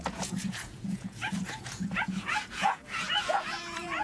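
Dog whining and yelping in a string of short, high, rising cries, with a longer wavering whine about three and a half seconds in. There are scattered sharp clicks, like a knife on a wooden cutting board.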